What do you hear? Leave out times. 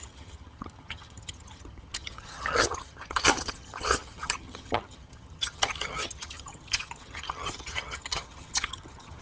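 Close-up eating sounds of a soft braised pig's trotter: wet biting and chewing, with sticky smacks of the meat being pulled apart by hand. These come at uneven intervals, with a few louder ones now and then.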